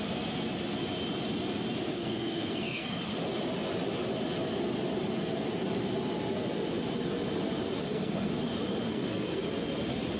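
Turbine-powered motorcycle's jet engine running steadily: a loud rush of exhaust with high whining tones over it, and a short falling whistle about three seconds in.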